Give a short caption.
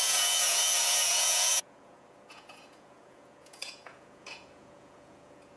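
Angle grinder grinding the paint off the top edge of a steel cylinder.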